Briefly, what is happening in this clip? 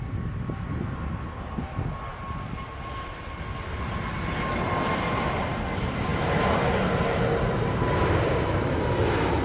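Airbus A380-861's four Engine Alliance GP7200 turbofans at takeoff thrust as the airliner climbs out past.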